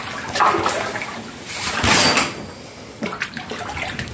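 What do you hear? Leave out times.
Floodwater sloshing and splashing around a person's legs as they wade through it, in a few separate surges.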